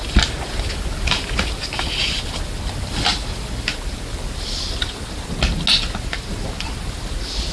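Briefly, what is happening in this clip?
Plastic CD jewel case being handled: faint scattered clicks and taps.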